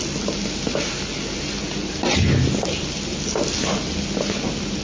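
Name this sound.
frying food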